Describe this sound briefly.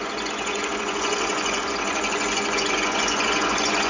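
Warco WM180 bench lathe running, its chuck turning a 6.35 mm drill that is boring a pilot hole into a metal block.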